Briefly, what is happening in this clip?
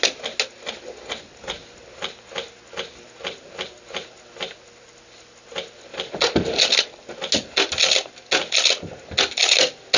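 Airsoft gunfire.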